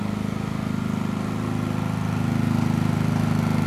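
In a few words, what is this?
riding mower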